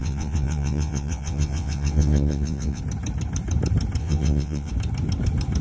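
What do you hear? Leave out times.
Quick G1000 two-wheel hand tractor's engine running steadily under load while it ploughs deep, flooded paddy mud, with a fast, even ticking.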